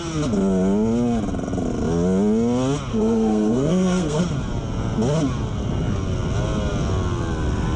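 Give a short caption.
KTM two-stroke motocross bike's engine revving hard, its pitch climbing and dropping back again and again as the rider works the throttle and gears, with wind rush on the helmet camera.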